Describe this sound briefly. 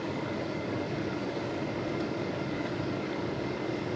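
Jet airliner cabin noise heard from a window seat on approach: the steady rush of engines and airflow.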